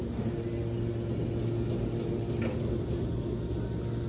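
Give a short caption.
Hydraulic power unit of a heavy-duty metal scrap baler running with a steady hum.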